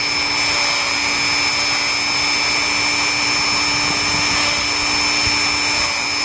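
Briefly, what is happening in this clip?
Dremel rotary tool running steadily with a small wire brush attachment scrubbing rust off the metal ferrule of a scratch awl: a constant high motor whine over a steady hum.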